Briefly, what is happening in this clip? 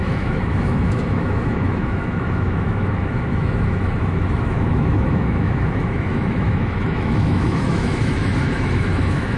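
Steady engine and road noise heard from inside a moving car.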